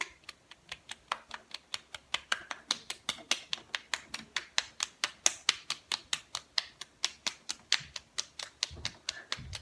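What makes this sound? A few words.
face slapping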